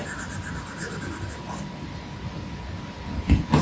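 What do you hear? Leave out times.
Apple Pencil tip tapping on an iPad Pro's glass screen: a series of light taps.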